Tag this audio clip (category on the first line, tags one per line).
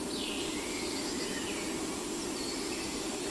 Soundscapes > Nature
nature
weather-data